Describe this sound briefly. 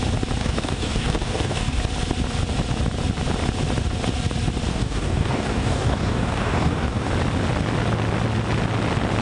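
Multirotor drone's electric motors and propellers whirring steadily, heard up close from the onboard camera, with the pitch of the hum shifting now and then as the craft manoeuvres. A rush of wind runs over the microphone throughout.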